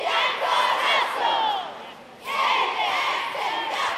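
Girls' cheerleading team shouting a chant together in two phrases, with a short break about two seconds in.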